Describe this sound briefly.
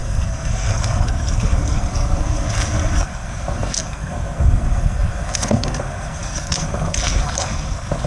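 Wind buffeting the microphone and water against a plastic sit-on-top fishing kayak, with several sharp knocks.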